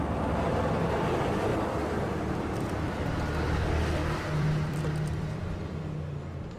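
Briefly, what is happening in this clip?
A motor vehicle passing close by on the street.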